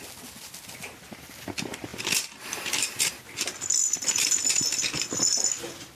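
Two Chihuahua puppies play-fighting: scrabbling and clicking on the pad, with a sharp clack a little before the middle. From about halfway come high, thin squeals that break off and start again.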